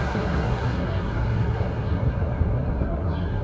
Pl. Popocatépetl, Hipódromo, Cuauhtémoc, Ciudad de México, CDMX, Mexiko - Soundsignature Pipe
A mobile street vendor with a potato grill using the hot air from his mobile oven to power his sound signature.
27 April, ~19:00